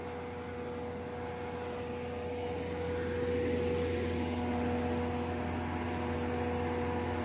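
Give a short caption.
Towable engine-driven wood chipper running steadily, its cutter chewing up fed branches.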